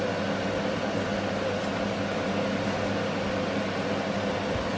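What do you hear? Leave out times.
Steady low background hum with a constant pitched drone under a light hiss, unchanging throughout.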